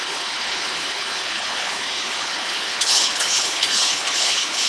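Steady rushing flight-deck noise of a Boeing 737-800 on approach with the landing gear down: airflow and engines. About three seconds in, a louder, fluttering hiss joins for a couple of seconds.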